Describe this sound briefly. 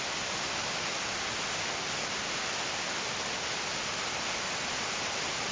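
Large river rapids rushing: a steady, even wash of whitewater noise with no break.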